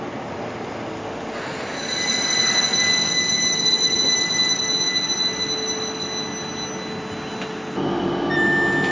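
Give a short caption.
Northern Class 333 electric train pulling into the platform.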